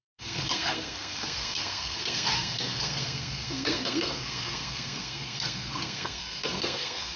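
Sliced kamansi (breadnut) and tomatoes sizzling in a hot pan while being stir-fried, with a steady hiss and a spatula scraping and clicking against the pan every second or so. The sound drops out briefly about a third of half a second in.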